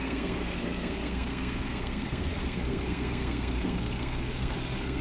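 Go-kart engine running steadily while the kart is driven over dirt, loud and unchanging, with a hiss over it.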